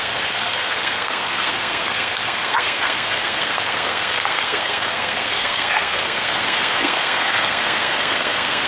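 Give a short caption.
Wet forest ambience.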